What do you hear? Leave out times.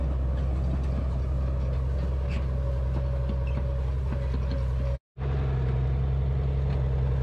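Farmall 806's six-cylinder diesel engine running steadily as it pulls a side delivery bar rake, with the rake's metal reel and tine bars clattering.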